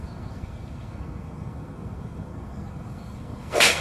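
Golf iron striking a ball off a hitting mat: one sharp, loud crack near the end, over a steady low background rumble. The shot is struck well and flies straight.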